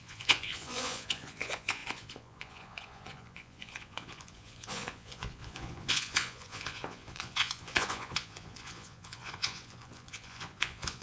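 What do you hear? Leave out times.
Adhesive under a cracked tablet touch-screen glass giving way as a playing card is worked beneath it: an irregular run of crackling and sharp clicks, with a few louder snaps.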